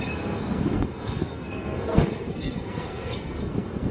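Rail-train flatcars loaded with long rails rolling past, their wheels rumbling steadily on the track, with one sharp clank about two seconds in.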